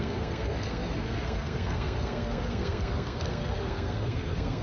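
Fountain's small water jets splashing steadily into a shallow pool.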